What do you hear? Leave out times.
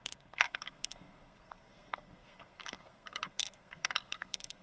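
Freshwater pearls clicking against each other and the mussel shell as they are picked out of the wet flesh, a scattered run of small sharp clicks.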